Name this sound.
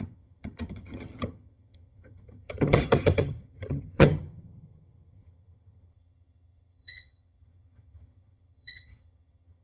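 air fryer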